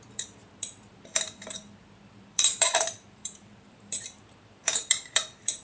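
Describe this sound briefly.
A spoon knocking and scraping against the inside of a glass jar as sticky pastry is worked out into a bowl. It comes as scattered short, light clinks.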